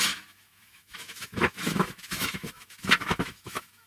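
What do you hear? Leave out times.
Scattered clicks, clinks and knocks as a perforated metal strap and pine boards are handled.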